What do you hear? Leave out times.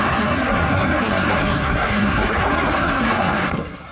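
Shallow water rushing steadily over granite blocks in a stone channel.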